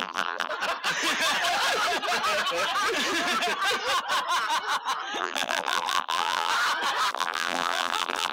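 Many men laughing loudly together, their voices overlapping without a break.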